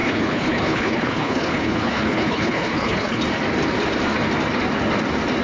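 CNC drilling machine running, its spindle drilling into a metal workpiece held in a large chuck: a steady, dense machining noise that holds an even level throughout.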